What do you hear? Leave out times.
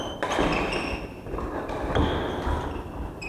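Badminton rally.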